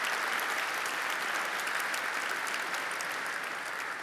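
Audience applauding steadily, beginning to fade near the end.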